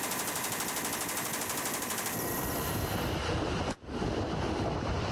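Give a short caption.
Mi-8-type military helicopter's turbine engines and rotor running steadily.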